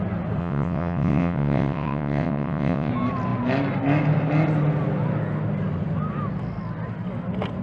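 Speedway race car engines running out on the dirt track, a steady drone that slowly fades, with spectators talking close by.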